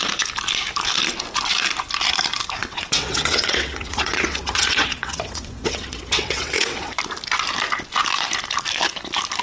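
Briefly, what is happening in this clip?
Siberian husky eating and licking from a stainless steel bowl of water: a fast, irregular run of wet chewing, lapping and crunching clicks.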